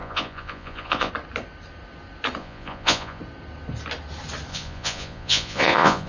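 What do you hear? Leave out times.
Light clicks and knocks of a cordless chainsaw's plastic and metal parts being handled on a wooden workbench.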